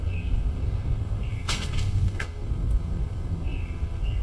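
A steel tape measure's blade retracting into its case: a short rattle about one and a half seconds in, ending in a sharp click. Birds chirp now and then over a steady low rumble.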